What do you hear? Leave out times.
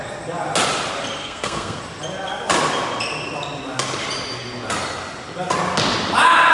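Badminton rackets striking the shuttlecock in a fast doubles rally.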